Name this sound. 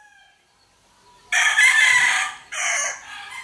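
rooster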